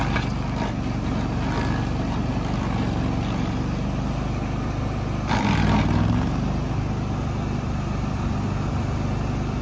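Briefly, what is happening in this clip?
Bandit ZT1844 stump grinder's gas engine running steadily up close, its pitch shifting a little.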